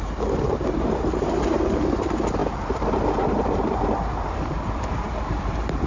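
A 1999 Chevy Suburban running under load as its straight plow blade pushes deep snow: a steady, low noise of engine and moving snow.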